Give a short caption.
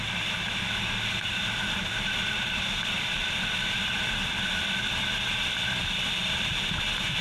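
Motorcycle engine running steadily under way, heard from on the bike, with road and wind noise.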